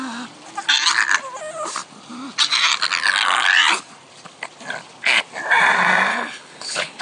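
A black pug making a string of strange, short vocal noises with brief pauses between them, some rising and falling in pitch.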